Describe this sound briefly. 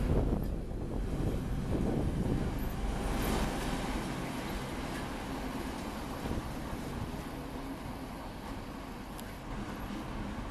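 ChME3 diesel shunting locomotive, with its six-cylinder diesel engine, working hard as it pulls a commuter train away from the platform, together with the rolling clatter of the coaches' wheels on the rails.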